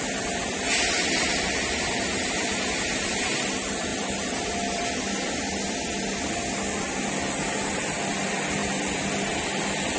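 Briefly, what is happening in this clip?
Gas torch hissing steadily as its flame plays over the face of a stone slab, flame-finishing it to a rough texture.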